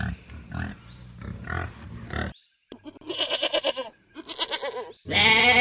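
Wild boar piglets grunting softly for the first couple of seconds. Then, after a short break, a goat kid bleats: two shorter calls, then a loud, long one near the end.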